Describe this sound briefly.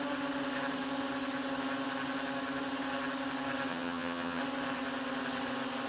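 Motor and propeller of a small radio-controlled aircraft heard through its onboard camera.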